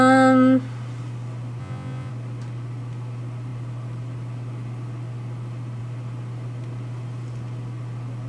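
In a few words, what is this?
human voice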